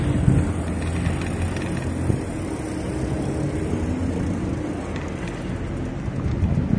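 Riding noise from a moving electric bicycle: a steady rumble of wind on the microphone and tyres on the pavement, with a few light clicks near the end.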